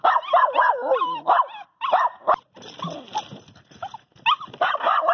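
A small dog whining and yipping in a string of short cries that slide up and down in pitch, with brief pauses between them.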